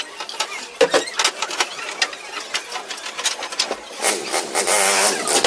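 Long wooden boards knocking and clattering against each other as they are handled, with several sharp knocks. Near the end a board drags across the wooden table top for about a second and a half, a scraping sound with a wavering squeak.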